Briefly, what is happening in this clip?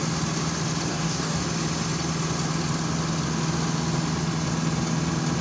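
A truck engine running steadily at a constant speed, driving the PTO hydraulic system of an ANFO bulk-mixing auger unit, which is under pressure.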